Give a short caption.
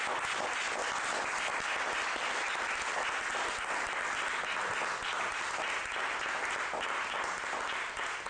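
Audience applauding.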